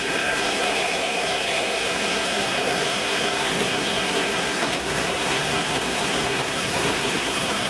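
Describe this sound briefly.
Bosch 4100XC-10 job-site table saw with a 3/4-inch dado stack cutting a dado through a pressure-treated post. The motor and blades run with a steady whine under an even load.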